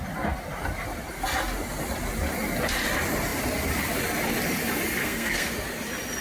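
Steam train hauled by the LSWR O2 class 0-4-4 tank locomotive W24 Calbourne passing at low speed, then its vintage wooden-bodied carriages rolling by: a steady rumble of wheels on the rails with irregular knocks.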